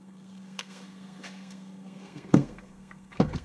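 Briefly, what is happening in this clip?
Hands handling wires and small parts: scattered clicks and knocks.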